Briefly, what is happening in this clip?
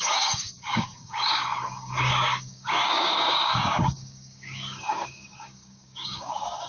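Two electric 1:12 and 1:18 scale RC cars driving fast on dirt.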